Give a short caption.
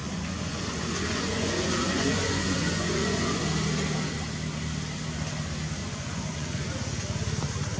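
Steady outdoor traffic background.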